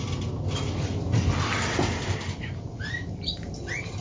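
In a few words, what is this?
canary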